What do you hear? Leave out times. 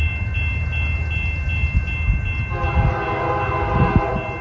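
Distant CN diesel locomotive horn sounding a chord.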